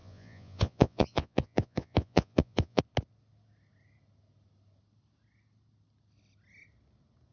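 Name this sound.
clicks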